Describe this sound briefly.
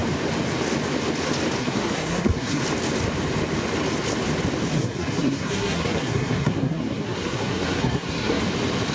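Passenger train carriage running along the track at speed: a steady rumble of wheels on the rails with scattered clicks as the wheels cross rail joints.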